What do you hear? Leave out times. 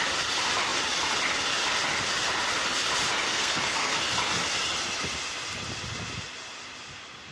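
Freight train of grain hopper wagons passing close at speed.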